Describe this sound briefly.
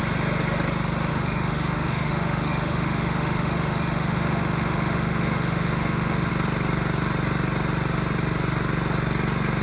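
A small engine running steadily at an even speed, a constant hum with no change in pitch or level.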